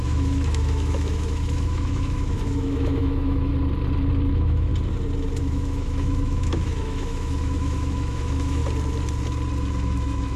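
Work truck engine running steadily, with a thin, steady high whine over it.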